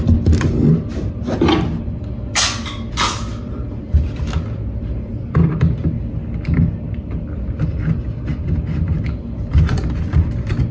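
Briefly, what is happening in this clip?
Scattered small clicks, taps and plastic creaks of a laptop's plastic case and parts being handled and unscrewed with a screwdriver.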